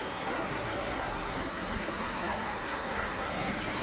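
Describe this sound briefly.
Airbus A320 jet engines on final approach and landing.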